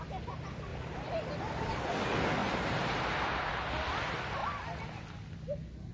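Small waves washing up onto a sandy beach, a soft rush that swells about one and a half seconds in and fades away near the end. Faint distant voices are heard now and then.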